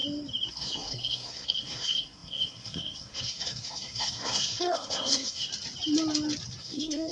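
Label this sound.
animal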